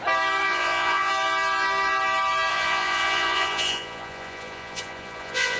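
Vehicle horn held steadily for about three and a half seconds, then a short toot near the end, over a faint hum of city traffic.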